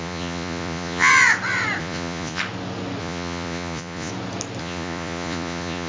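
House crows cawing: a loud harsh caw about a second in, quickly followed by a second, then a fainter call and another caw near the end.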